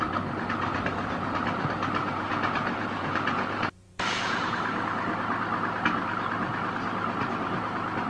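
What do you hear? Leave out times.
A truck engine running steadily.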